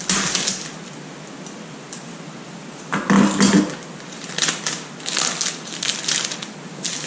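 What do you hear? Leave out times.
Plastic shrink wrap crinkling and crumpling as it is slit with a utility knife and peeled off a cardboard product box.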